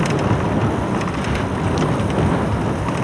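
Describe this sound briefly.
Fat tyres of a RadRover 5 e-bike rolling over the ground: a steady rustling hiss with a few faint ticks.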